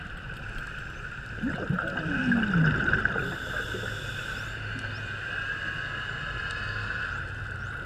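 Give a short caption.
Underwater sound of bottlenose dolphins.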